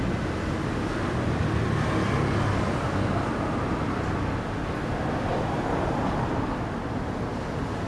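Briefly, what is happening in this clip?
Street traffic on a wet road.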